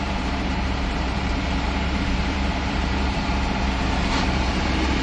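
A vehicle's engine and road noise while driving, heard from inside the cabin: a steady low drone that does not change.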